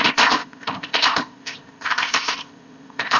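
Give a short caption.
Typing on a Microsoft Media Keyboard 3000, a wired membrane keyboard.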